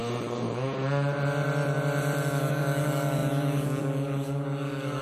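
Twin engines of a radio-controlled scale B-25 Mitchell model bomber throttling up for takeoff. The pitch climbs about a second in, then holds as a steady, throbbing engine note.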